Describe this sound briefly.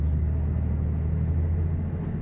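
Onboard running sound of a KiHa 54 diesel railcar.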